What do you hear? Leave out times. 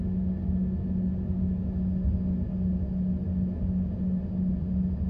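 Steady drone inside the cabin of an Embraer E145 with its rear-mounted Rolls-Royce AE3007 turbofans running on the ground before takeoff. A strong, slightly pulsing hum sits over a low rumble.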